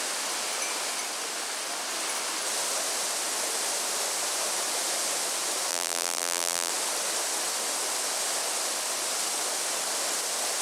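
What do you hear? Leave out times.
Shokei-daru waterfall pouring into its plunge pool: a steady rush of falling water, with no pitch and no rhythm.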